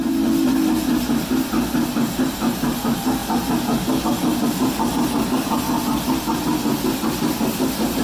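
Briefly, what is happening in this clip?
G-scale model train running on the layout.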